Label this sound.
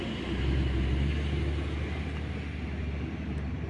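dump truck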